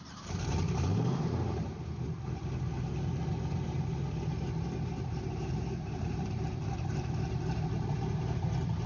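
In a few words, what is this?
truck engine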